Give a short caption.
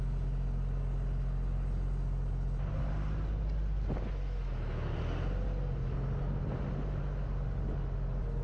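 Tractor engine running steadily under way, a loud, even low drone.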